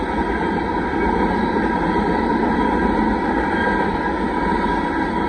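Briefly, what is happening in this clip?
Grain hopper cars of a passing freight train rolling over the rails: a steady rumble of steel wheels on track.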